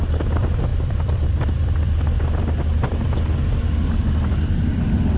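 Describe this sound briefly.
Single-engine light aircraft in flight, heard from inside the cabin: the engine's steady low drone under loud wind rush, with scattered short buffets of wind on the microphone.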